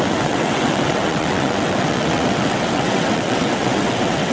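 Heavy ocean surf breaking and washing ashore: a steady rush of whitewater noise.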